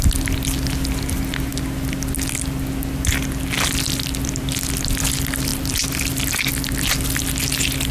Wet Flesh & Blood Squeeze
Foley recording of wet flesh being squeezed, more subtle than my other flesh squeeze clips.